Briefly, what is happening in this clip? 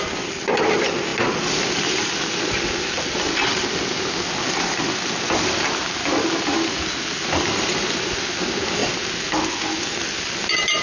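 Sirloin steaks sizzling steadily on a barbecue grill's grates, with sharp clicks of metal tongs against the meat and grate.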